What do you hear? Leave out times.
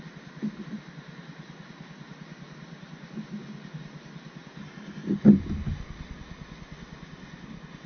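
Hands working a plastic wiring connector and a small tool, with soft knocks and handling thumps now and then.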